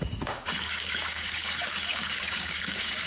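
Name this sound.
water fountain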